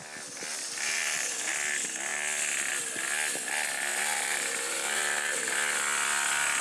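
Small two-stroke engine of a 49 cc mini ATV running, revving up and down over and over as the throttle is opened and eased.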